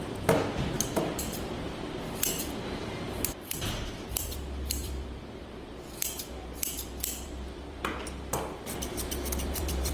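Small grooming scissors snipping a Persian cat's long fur in short, irregular snips, over a low hum that comes and goes.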